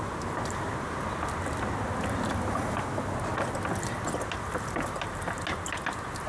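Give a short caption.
Water poured from a plastic cup onto potting soil in a plastic pot.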